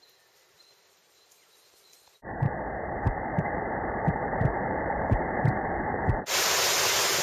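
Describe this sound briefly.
Rushing whitewater of a river rapid: a loud, steady rush of water.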